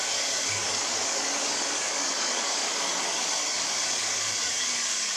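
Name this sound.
circular saw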